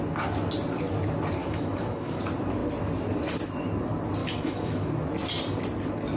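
Wet chewing and mouth sounds of people eating fried pork knuckle and peanut-sauce stew with their hands, with a few sharp clicks, over a low steady hum.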